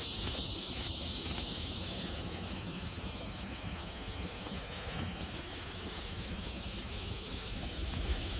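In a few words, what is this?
insects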